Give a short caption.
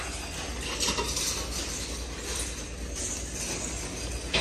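Industrial scrap-metal shredder plant running: a steady low hum under irregular metallic clanking and rattling from the machinery.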